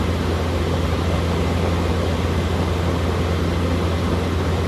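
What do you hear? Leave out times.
Steady drone of a light propeller airplane's engine and propeller heard inside the cockpit in cruise: a deep, even hum that holds the same pitch throughout.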